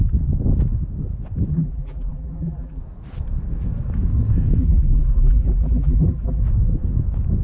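Wind buffeting the microphone as a low, uneven rumble, with short knocks throughout.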